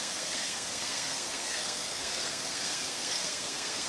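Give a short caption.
A steady, unbroken rushing noise.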